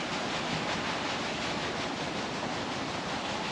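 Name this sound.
waterfall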